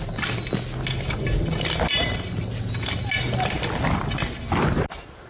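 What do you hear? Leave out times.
Metal shovel scraping and striking stony ground, with irregular sharp clinks.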